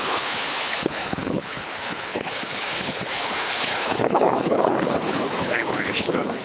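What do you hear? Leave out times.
Atlantic surf breaking and washing up a sandy beach, the rush of water swelling and easing as each wave comes in, with wind buffeting the microphone.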